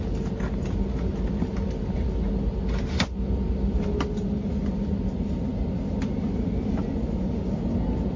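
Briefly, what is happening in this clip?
Airbus A320neo's Pratt & Whitney geared turbofan engines heard from inside the cabin, running at low power while the jet taxis: a steady hum of two engine tones over a low rumble.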